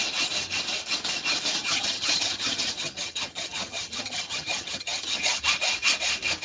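Hand saw cutting with quick, steady back-and-forth strokes.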